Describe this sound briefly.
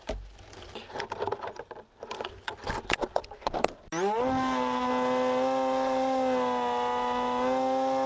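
Twigs and branches crackling and rustling as an RC plane is handled in a tree.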